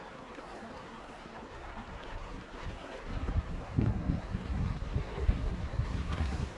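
Creek water running, a steady rushing. Low uneven rumbles grow stronger from about halfway in.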